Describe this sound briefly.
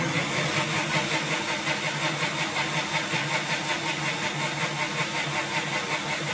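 A few knocks from the steel jar on the base of an electric mixer grinder.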